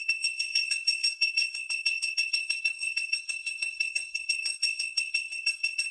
Sound effects > Other
Glass applause 38
XY, wine-glass, solo-crowd, Tascam, clinging, FR-AV2, NT5, single, indoor, glass, individual, Rode, cling, applause, person, stemware